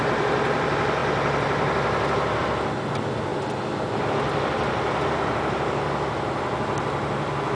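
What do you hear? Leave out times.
Engine and road noise heard from inside a moving vehicle.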